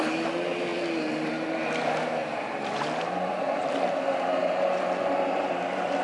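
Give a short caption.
Kawasaki X2 personal watercraft's two-stroke engine running at speed, its pitch rising and falling as the throttle changes, over a steady rushing noise.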